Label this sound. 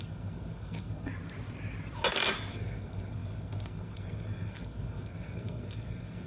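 fork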